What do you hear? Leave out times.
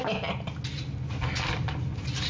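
Kitchen handling noises.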